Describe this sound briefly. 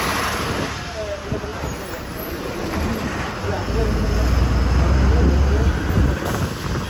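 Inside a moving city bus: steady engine hum and road noise as the bus drives through traffic, with faint voices in the cabin.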